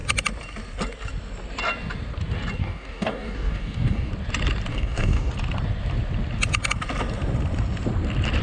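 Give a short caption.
Wind buffeting the microphone of a mountain bike moving at speed, with sharp rattles and knocks from the bike jolting over rough ground.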